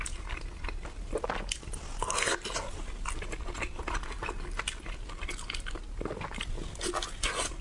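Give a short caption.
Close-miked eating: wet chewing and mouth smacking on saucy braised pork and glass noodles.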